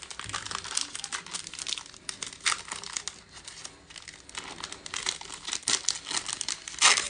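Foil trading-card pack wrapper being torn open and crinkled by hand as the cards are worked out of it, a dense run of crackling that is loudest about a second before the end.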